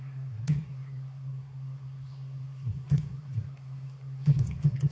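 Computer keyboard typing: a few separate keystrokes, then a quicker run of keys near the end, over a low steady hum.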